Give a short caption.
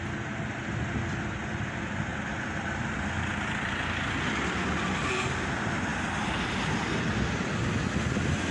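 Street traffic.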